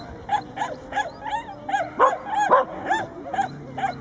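A dog barking excitedly in an unbroken string of short, high yapping barks, about four a second.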